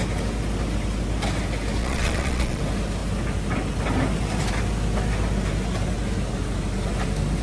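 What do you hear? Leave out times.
Link-Belt 210X tracked excavator's diesel engine and hydraulics running steadily under load, with scattered sharp cracks and crashes of splintering timber and falling debris as the bucket tears down a wood-frame house.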